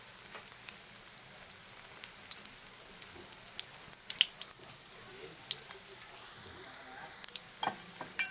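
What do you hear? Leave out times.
Lumpia rolls deep-frying in oil in a wok over lowered heat.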